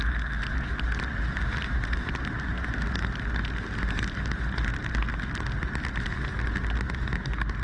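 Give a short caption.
D&S IQ soft-touch automatic car wash working over a car: water spraying and rotating foam brushes sweeping the body, a steady rushing wash noise.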